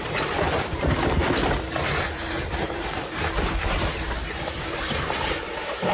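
Rustling of heavy winter clothing and shuffling movement as a person dresses, with small knocks and brushes. A faint steady hum comes in about one and a half seconds in and drops slightly lower near the end.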